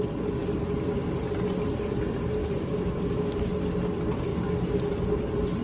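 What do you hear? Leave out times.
Lobster tail pieces deep-frying in a wok of hot oil, sizzling and bubbling steadily, over the steady low roar of a high-flame gas wok burner.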